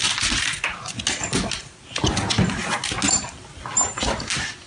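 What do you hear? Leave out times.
A Brittany dog play-fighting with a cat on an upholstered armchair: a run of short, uneven scuffles and soft dog noises.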